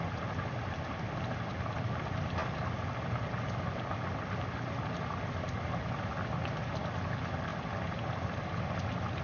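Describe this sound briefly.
Pork stew bubbling at a steady simmer in a stainless steel pot, a constant bubbling hiss with a low hum underneath.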